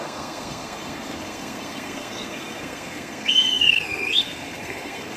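Small waterfall on a forest stream, rushing steadily into a rock pool. About three seconds in, one clear, high whistled note sounds for about a second; it rises, holds, dips, then rises again at the end.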